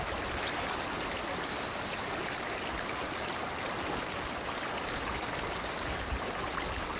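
Shallow creek water running over stones: a steady rush.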